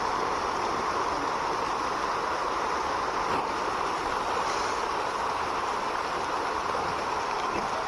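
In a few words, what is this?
water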